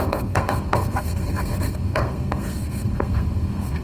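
Chalk writing on a chalkboard: a quick run of sharp taps in the first second, a single loud tap a little after two seconds, then a few lighter taps with faint scraping between them.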